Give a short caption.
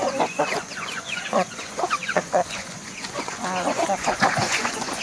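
Domestic chickens clucking and calling.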